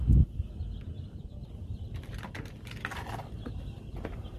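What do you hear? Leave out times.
Hen clucking among her young chicks, whose high, rapid peeping runs on beneath the clucks.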